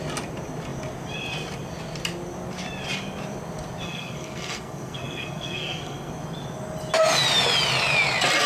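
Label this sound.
hammer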